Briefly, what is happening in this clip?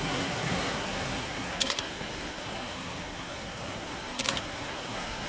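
Surf churning over a rocky shore, a steady rushing noise.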